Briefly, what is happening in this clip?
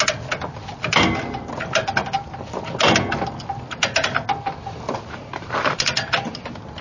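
Peerless Quikbinder Plus ratchet chain binder being cranked by hand.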